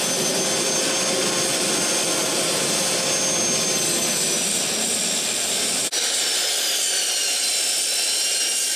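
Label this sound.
circular saw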